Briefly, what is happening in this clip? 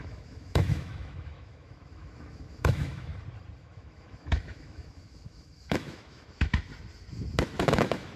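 Daytime fireworks display.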